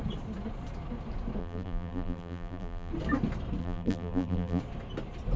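Scania P360 dump truck driving: a steady low engine and drivetrain rumble with frequent short knocks and rattles.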